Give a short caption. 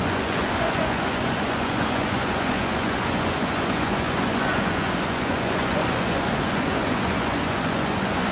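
Steady, high-pitched chorus of singing insects.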